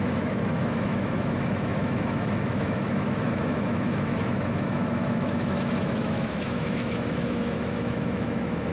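Komatsu hydraulic excavator's diesel engine idling steadily, with a low hum that eases slightly about six and a half seconds in.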